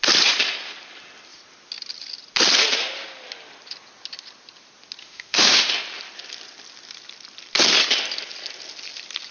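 Four black-powder shots from Pattern 1853 Enfield rifle-muskets firing one at a time at uneven intervals, two to three seconds apart. Each shot is a sharp crack with a tail that dies away over about a second, with faint clicks between the shots.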